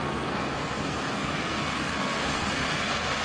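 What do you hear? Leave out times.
Dornier Do 228's twin TPE331 turboprop engines running steadily as the aircraft taxis, a loud, even engine and propeller sound with a low hum under it.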